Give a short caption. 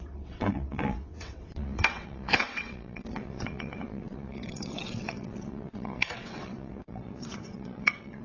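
Scattered sharp clinks and taps of metal tongs and glass on a slate serving board.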